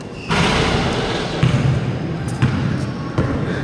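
A basketball bouncing on an indoor court floor, a few separate thuds over a steady hall noise.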